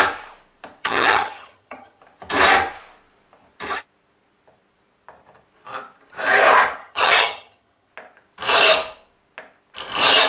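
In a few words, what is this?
file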